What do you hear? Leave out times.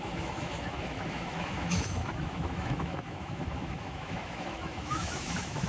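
Suburban electric multiple unit (EMU) train running and slowing into a station, with wheels and carriage rumbling steadily.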